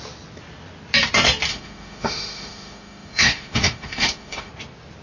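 Sheet-brass locomotive body clinking and knocking against the metal chassis as it is worked into place: a quick cluster of light clicks about a second in, a sharp knock about three seconds in, then a few lighter taps.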